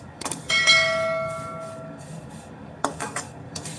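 A metal spatula scraping and turning dry-roasted vermicelli in a metal kadai. Less than a second in, the spatula knocks the pan, which rings like a bell and fades over a second or so. More short scrapes come near the end.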